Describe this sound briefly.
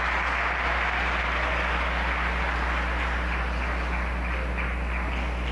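Audience applauding, fading steadily.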